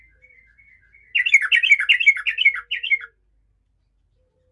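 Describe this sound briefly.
Yellow-vented bulbul singing.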